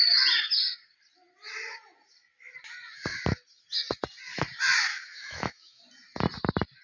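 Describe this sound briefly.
Crows cawing again and again.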